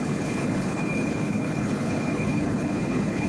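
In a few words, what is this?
ship machinery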